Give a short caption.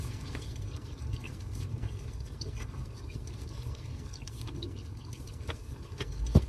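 Water ambience: scattered drips over a low steady rumble.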